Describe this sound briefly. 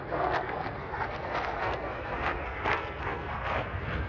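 Military jet flying low past the field: a loud, steady jet-engine rush with a fast crackle running through it.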